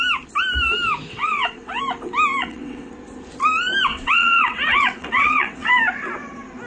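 Newborn Siberian Husky × Bernese Mountain Dog puppies crying: a run of short, high-pitched squeals that rise and fall in pitch, about seven in a row, then after a short pause a second run of about eight.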